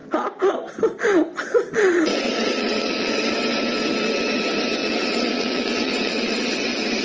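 A handheld leaf blower runs steadily at full speed, a constant air-blast roar that starts abruptly about one and a half seconds in. Before it come a few short, wavering rising and falling cries.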